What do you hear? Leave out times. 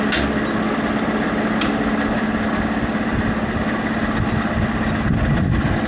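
Electric barrier mechanisms of a level crossing running steadily as they raise the two booms.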